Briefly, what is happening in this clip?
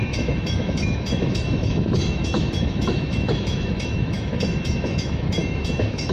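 Freight train of tank cars rolling past close by: a steady heavy rumble with frequent wheel clicks and knocks over the rail joints.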